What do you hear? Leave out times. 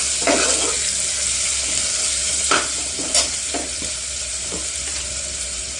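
Sliced onions and whole spices sizzling in hot oil in an aluminium pressure cooker.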